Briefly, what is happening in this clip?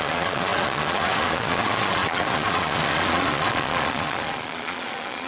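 Diesel excavators at work.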